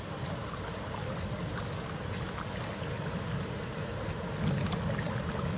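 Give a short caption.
Low, steady rumble of a cruise ship's engines across the harbour, slowly growing louder.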